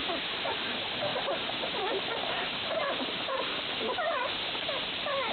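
Newborn standard poodle puppies squeaking while they nurse: many short, high squeaks that rise and fall in pitch, overlapping one another.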